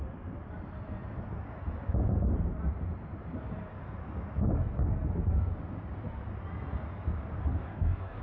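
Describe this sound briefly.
Aerial firework shells bursting: a series of sharp booms.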